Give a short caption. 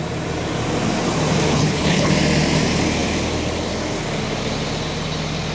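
SA139 diesel railcar running as it pulls into a station.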